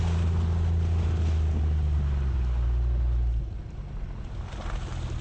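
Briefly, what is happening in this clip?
Jeep's engine running steadily under load while it tows an SUV on a strap through snow and slush.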